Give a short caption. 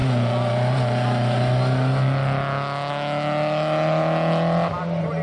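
Volkswagen Polo hillclimb race car driving hard out of a hairpin, its engine revving and changing pitch through the corner.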